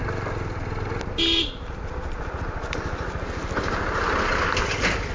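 Single-cylinder TVS Apache RTR 160 BS6 engine running steadily at low speed on a rough gravel track. One short horn toot about one and a half seconds in, then a truck passes close by.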